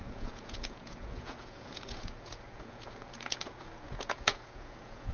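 Handling noise from cards and a handheld camera being moved: scattered soft rustles and clicks, with one sharp click about three-quarters of the way through.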